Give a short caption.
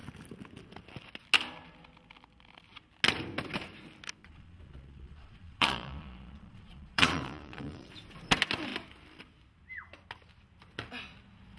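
Inline skates rolling on hard ground, with about five sharp clacks and thuds from skate frames and wheels striking the ground as tricks are landed.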